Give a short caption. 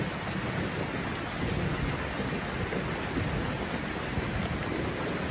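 Steady rain with a low rumble underneath, an even hiss with no single drops or thunderclaps standing out.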